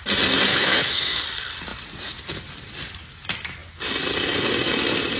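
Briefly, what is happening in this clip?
Small battery-powered handheld chainsaw whirring in a few short trigger bursts.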